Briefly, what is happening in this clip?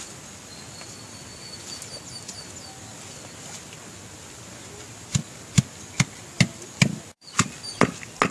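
Stone pestle pounding rose petals in a small stone mortar.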